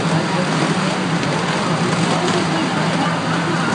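Steady hum and rush of an inflatable bounce house's electric air blower running continuously to keep it inflated.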